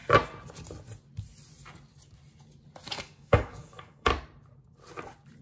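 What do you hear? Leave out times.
A tarot deck shuffled by hand.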